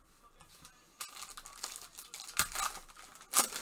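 Foil wrapper of a Panini Prizm football card pack crinkling as it is torn open, starting about a second in, with two louder rips near the end.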